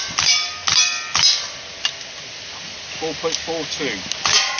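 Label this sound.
pistol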